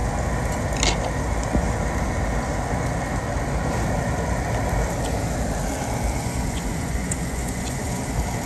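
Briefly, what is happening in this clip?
Food sizzling and crackling on a barbecue grill over a steady low rumble, with a few sharp clicks.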